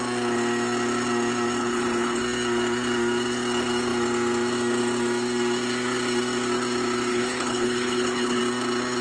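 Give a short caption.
Small model-airplane engine of an R/C Cessna 182 running at a steady speed.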